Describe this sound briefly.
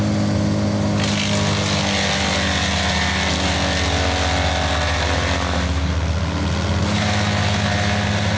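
Tree chipper's engine running steadily at working speed.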